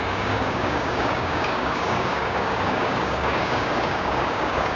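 Steady street traffic noise, with engines and a low rumble, starting abruptly and holding at an even level.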